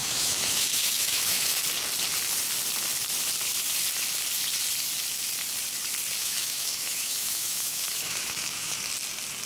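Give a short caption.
Tri-tip beef steak sizzling on a hot cast-iron grill pan.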